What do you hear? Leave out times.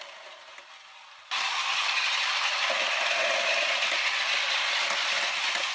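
Battery-powered Plarail toy trains running on plastic track.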